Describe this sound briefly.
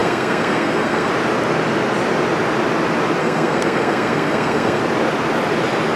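R160 subway train running away into the tunnel, a steady rushing rumble that fills the station.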